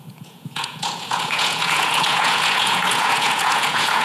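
Audience clapping, a dense patter of many hands that starts about a second in after a near-silent moment.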